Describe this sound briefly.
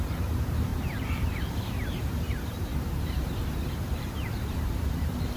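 Outdoor ambience.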